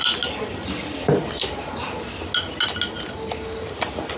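A metal spoon clinking against a glass serving bowl and plates as gravy is spooned out: a scatter of short, sharp clinks, about eight in all, with one duller knock about a second in.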